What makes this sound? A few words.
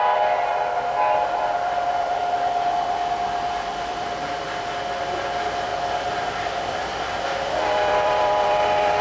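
model train horn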